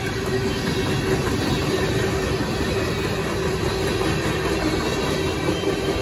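Freight cars of a BNSF manifest train rolling steadily over a grade crossing, a continuous rumble of steel wheels on rail with a steady high tone held over it.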